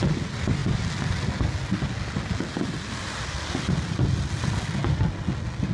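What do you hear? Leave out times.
Aerial fireworks bursting: a continuous, dense run of bangs and crackles, many of them overlapping.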